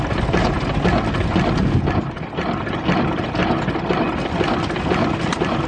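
Vintage horizontal stationary engine with a big spoked flywheel running steadily: a continuous mechanical beat with regular clicks.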